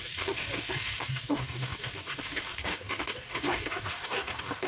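Metal spatula stirring and scraping frying onion-and-spice masala in a metal kadhai, with quick irregular scrapes and clicks over the steady hiss of the masala sizzling in oil and a little water as it is fried down.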